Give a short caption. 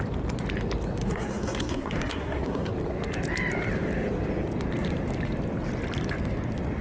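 Mallard ducks quacking now and then over many small water splashes and drips as the birds feed at the surface, with a steady low background rumble.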